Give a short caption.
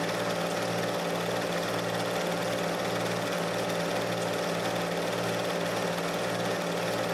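Steady mechanical hum with a regular low pulsing, the running noise of a film projector playing back silent footage.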